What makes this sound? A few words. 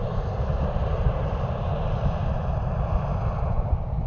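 balloon burner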